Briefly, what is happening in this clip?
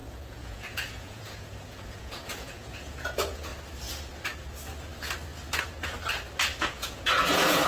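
Scattered light taps and clicks.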